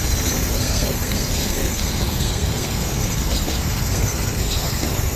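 Steady outdoor background rumble with faint, short high chirps scattered through it.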